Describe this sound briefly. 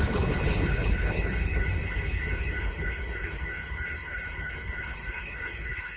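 A freight train of covered hopper cars rolling through a grade crossing.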